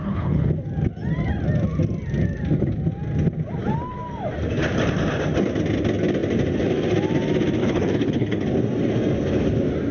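Roller coaster train rolling along its track, heard from a seat on board: a steady low rumble with fine rattling that grows denser about halfway through. Riders' voices rise and fall over the first half.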